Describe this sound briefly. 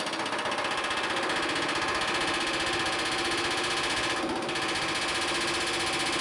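Pneumatic rivet gun hammering rapidly on a hot steel rivet, forming the rivet's head while the other end is backed up with a bar.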